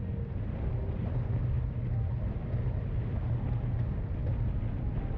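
Wind buffeting the microphone of a camera on a road bike moving at about 55 km/h: a steady, loud low rumble of rushing air.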